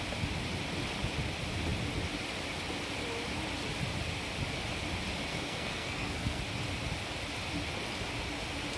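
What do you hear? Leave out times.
Steady rush of heavy rain and fast-flowing floodwater running down a street, an even hiss with no breaks.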